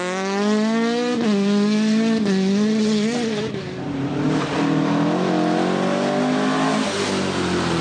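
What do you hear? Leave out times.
Historic Opel rally car engines at full throttle, pitch climbing and falling with each gear change as the cars sweep past.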